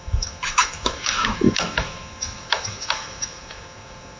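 A handful of sharp, irregular clicks and taps, about six over a couple of seconds, the loudest a little under two seconds in.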